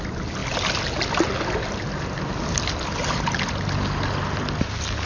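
Wind buffeting the microphone as a steady low rumble, with small ripples lapping at a rocky shoreline and a few light clicks.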